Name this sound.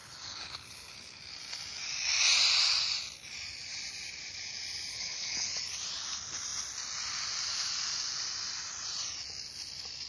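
radio static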